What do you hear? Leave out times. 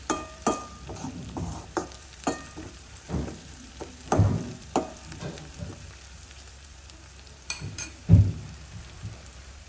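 Sliced shallots sizzling in hot oil in a metal kadai, with a steady hiss. A metal slotted spatula scrapes and knocks against the pan as they are stirred, giving many sharp clicks and a few short squeaky scrapes.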